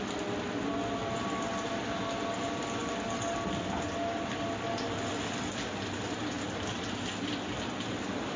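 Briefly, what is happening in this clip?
Oil sizzling and crackling steadily around sago and potato cutlets shallow-frying in a pan, with a few sharp taps of a plastic spatula against the pan as they are turned.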